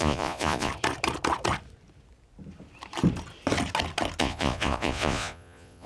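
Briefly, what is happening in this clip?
Spiral wire whisk beating a foamy mixture in a glass bowl.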